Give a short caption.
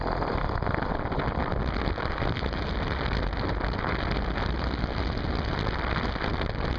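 Steady, loud rush of an RC plane in flight, heard from a video camera taped to the airframe: wind over the microphone mixed with the plane's motor, with no clear pitch and no break.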